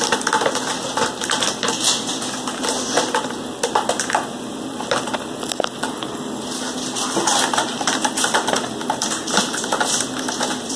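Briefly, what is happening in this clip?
Cat pawing and clawing at a sisal-rope scratching post and the feather toy hanging from it: irregular scratchy clicks and rustles.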